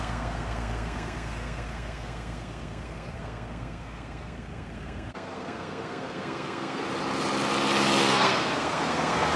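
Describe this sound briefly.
Heavy diesel trucks driving past one after another.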